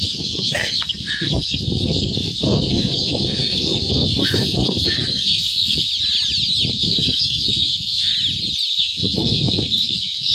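A huge flock of newly hatched chicken chicks peeping in a dense, unbroken chorus of high, short chirps. Underneath runs an irregular low rumbling noise on the microphone.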